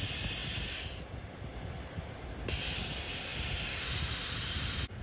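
Compressed air hissing out of an overinflated car tyre through the hose chuck of a Hart 20-volt cordless inflator, as the pressure is let down. It comes in two long releases with a pause of about a second and a half between them, and a click as the second one starts.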